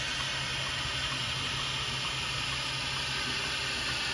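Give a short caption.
Steady hiss of steam from an 1899 William Foster & Co. steam traction engine as it manoeuvres, the hiss slowly sweeping in tone.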